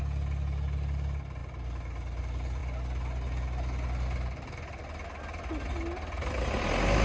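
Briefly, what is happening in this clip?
Diesel tractor engines of a Sonalika DI 750 III and a John Deere 5050 running hard while the two tractors pull against each other on a tow rope in a tug of war.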